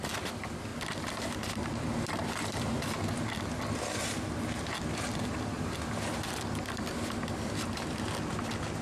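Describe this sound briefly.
Ratchet wrench on an oxygen sensor socket snugging a new oxygen sensor into the exhaust pipe, with metal clicks and clinks, some ringing high, over a steady low hum.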